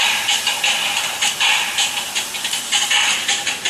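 A dog huffing and rustling on bedding as it roots excitedly at bracelets: a run of short, irregular breathy bursts.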